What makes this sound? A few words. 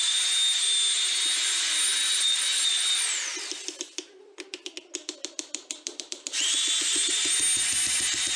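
power tool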